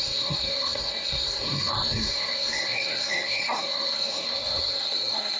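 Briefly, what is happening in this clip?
Steady high-pitched insect chorus.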